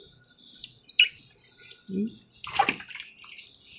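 Otter giving two short, high chirps, then splashing and sloshing water as it climbs into a plastic basin of water near the end.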